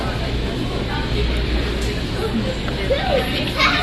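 Supermarket background: indistinct voices in brief snatches over a steady low hum.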